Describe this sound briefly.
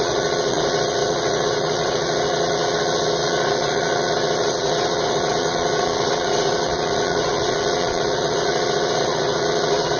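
Small tankless direct-air diaphragm compressor running with a steady hum, and the continuous hiss of a gravity-feed spray gun spraying a coat of polyester. The compressor's bleed valve is cracked open so air flows constantly to spare the diaphragm.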